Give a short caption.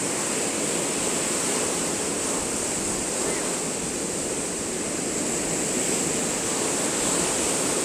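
Sea surf: small waves breaking and washing steadily over rocks and up to a concrete block embankment, an even, continuous rush of water.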